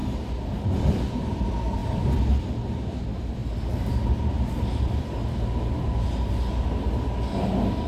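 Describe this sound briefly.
BART legacy-fleet train car running at speed through a tunnel, heard inside the car.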